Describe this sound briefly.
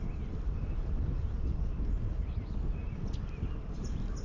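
Steady low rumble of riding a bicycle along a paved path, with wind buffeting the camera microphone.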